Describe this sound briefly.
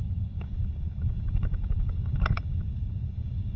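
Car driving on a worn road, heard inside the cabin: a steady low rumble of tyres and engine, with a few short knocks and rattles.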